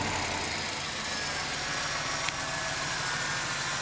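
1994 Buick Roadmaster's LT1 5.7-litre V8 idling steadily just after starting, its revs easing down slightly, with the A/C compressor not yet engaged.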